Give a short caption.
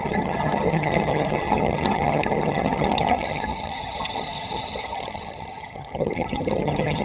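Underwater scuba regulator breathing.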